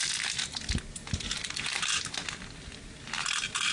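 Plastic candy bag crinkling and rustling as it is handled and opened, with two soft low thumps about a second in and a busier burst of crinkling near the end as the candies are poured into a plastic dispenser.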